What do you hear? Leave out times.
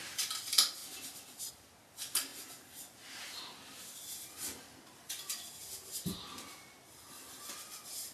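A wide-tooth hair pick raked again and again through a curly wig, making a series of short, irregular rustling strokes.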